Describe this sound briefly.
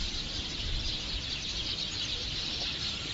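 Steady chorus of small birds chirping, with a low rumble of wind on the microphone underneath.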